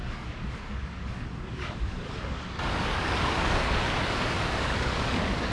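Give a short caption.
Wind rumbling on a GoPro's microphone.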